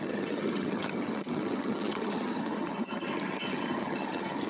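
Light metallic clinking and jingling, like keys or small metal parts knocking together: a few scattered clicks at first, then a quick cluster of clinks over the last two seconds, over low steady background noise.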